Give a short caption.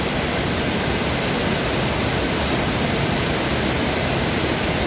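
Steady rush of a small waterfall pouring through a stone weir into a plunge pool.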